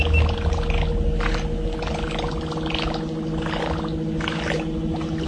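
Handmade cork popper lure being worked across calm water, giving faint, irregular splashes and pops every half second to a second over a steady low hum.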